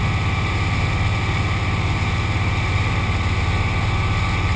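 Speedboat engine running steadily at towing speed, a low, even hum, with the churn of the wake under it.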